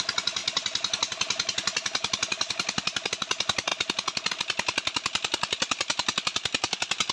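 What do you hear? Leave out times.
Engine driving a tubewell pump, running steadily with a rapid, even exhaust beat.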